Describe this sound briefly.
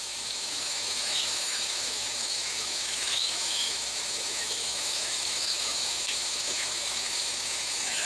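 Bell pepper strips, green onions and garlic sizzling in hot oil in a nonstick skillet, with tongs clicking and scraping against the pan as the vegetables are tossed.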